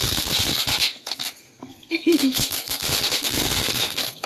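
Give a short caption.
Ground fountain firework spraying sparks, with a steady hiss and dense crackling. The spray comes in two spells.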